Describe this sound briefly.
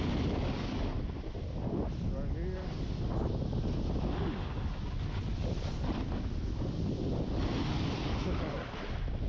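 Wind rushing over an action camera's microphone as a snowboard runs fast downhill, mixed with the steady hiss and scrape of the board's base and edges on packed snow.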